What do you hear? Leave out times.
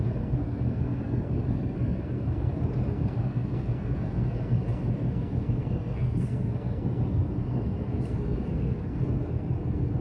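Trotro minibus heard from inside the passenger cabin while on the move.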